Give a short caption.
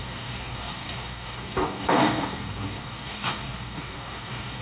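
Metal clanks and knocks from sheet metal being handled in a hand-operated sheet metal brake.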